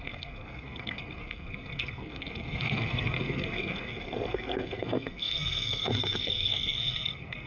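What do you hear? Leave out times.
Scuba diver breathing on an open-circuit regulator underwater, heard through the camera housing: a short hissing inhalation.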